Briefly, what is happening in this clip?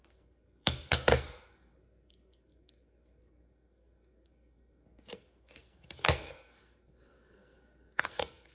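Sharp knocks of a plastic ABS module housing and hand tools being handled and set down on a granite countertop.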